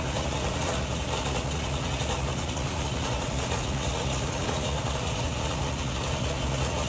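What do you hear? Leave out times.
Hammer-mill wood crusher driven by a single-cylinder diesel engine, running steadily under load as pieces of dried coconut frond are fed in and ground to sawdust.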